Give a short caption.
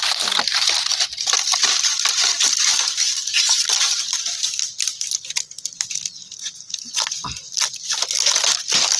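Green palm-frond leaflets rustling and crackling as they are bent and plaited by hand into a woven sulirap panel.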